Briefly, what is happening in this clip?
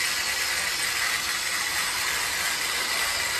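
Battery-powered TrackMaster toy engine's small electric motor and plastic gearbox whirring steadily as it runs along plastic track pulling a rake of coaches.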